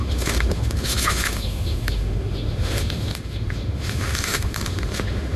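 Footsteps crunching through dry leaves and weeds, with irregular rustles and sharp crackles, over a steady low rumble.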